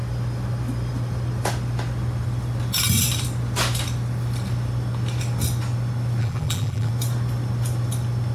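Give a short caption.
Scattered small metal clinks and taps as a drone circuit board and tools are handled in a metal board holder, over a steady low hum.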